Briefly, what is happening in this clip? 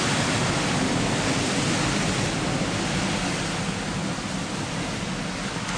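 Strong wind buffeting the microphone over choppy water, with waves slapping.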